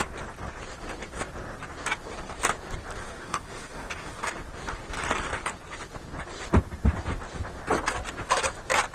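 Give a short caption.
Handling and assembly noise of a tripod and metal telescopic camera crane: scattered clicks, knocks and light metallic rattles as the parts are fitted together.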